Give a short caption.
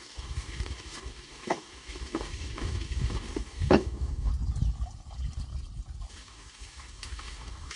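Water from a hose pipe pouring into a pot of rice and splashing over its rim as the rice is washed.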